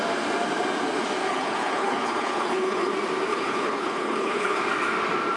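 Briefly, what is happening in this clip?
Baltimore Metro Subway train of stainless-steel cars running along an underground station platform: a steady loud rail rumble and wheel noise with a faint rising whine.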